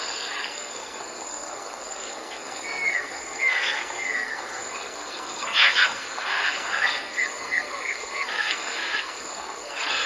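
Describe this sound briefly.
Nature ambience of birds calling.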